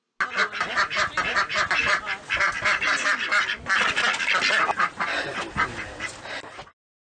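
A small group of domestic ducks, mallards and a white duck, quacking in a rapid, continuous chatter. It starts about half a second in and stops abruptly near the end.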